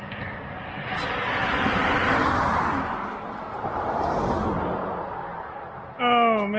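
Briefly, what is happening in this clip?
Two vehicles passing on the road beside, one after the other, the tyre and engine noise of each swelling up and fading away.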